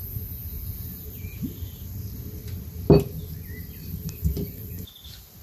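A sharp knock on a hard surface about two and a half seconds in and a softer thump a second later, over a low steady outdoor rumble with faint bird chirps; the rumble cuts off near the end.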